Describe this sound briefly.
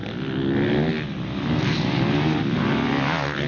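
Several motocross bikes revving hard as they ride past close by, one after another, on a dirt track. The engine pitch repeatedly climbs and drops as they accelerate and change gear.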